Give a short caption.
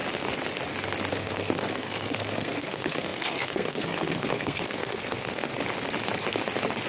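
Steady rain falling, with many individual drops ticking throughout.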